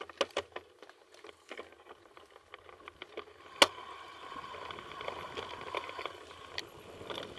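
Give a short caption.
Mountain bike being ridden over a rough dirt forest trail: constant rattling and clattering of the bike, with sharp knocks over bumps.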